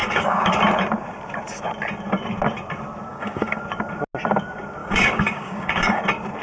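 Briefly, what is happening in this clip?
Irregular clicks and knocks from a sewer inspection camera being worked inside a cast iron drain pipe, over a steady electrical hum.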